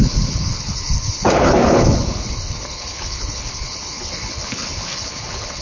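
Insects chirring steadily in a high, pulsing drone, like crickets or cicadas. There is rustling of gear early on, then one short, loud thump and rustle about a second in.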